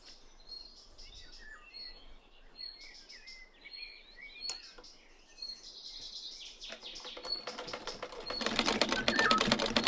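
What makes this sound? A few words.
sewing machine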